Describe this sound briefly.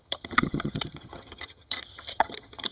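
Bursts of handling noise: clicks, rustling and scraping as small objects are moved about by hand, with quiet gaps between.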